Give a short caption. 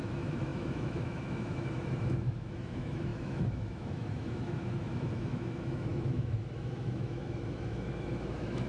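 Steady rumble of a moving car heard from inside the cabin.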